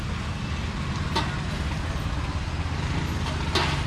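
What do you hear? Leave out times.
Street traffic: a steady low rumble of running vehicle engines close by.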